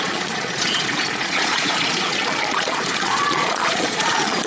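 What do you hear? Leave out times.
Steady, low trickling of shallow water, with a few light clicks.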